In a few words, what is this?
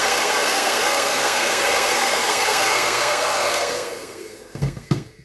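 hair dryer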